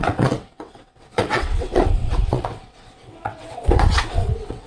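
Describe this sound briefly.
A metal bench scraper scraping and clicking against a plastic tray as it is worked under a ball of pizza dough, with several bouts of dull bumps from handling.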